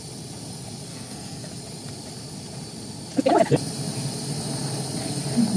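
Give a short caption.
Steady hiss of a brass gas torch's blue flame as a glass tube is heated and worked in it. Scattered short clicks and taps are heard.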